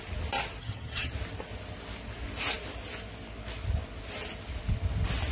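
Clothes hangers clicking against a metal clothes rail, a few sharp clicks with low handling thumps and fabric rustle as a dress is hung or taken down.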